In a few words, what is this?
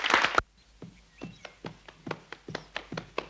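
applause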